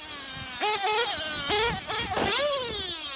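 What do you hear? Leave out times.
TLR 8ight XT nitro truggy's small glow engine revving hard in a high whine, the pitch sweeping up and down as the throttle is blipped, dropping away in short gaps between bursts. A few sharp knocks come through early on.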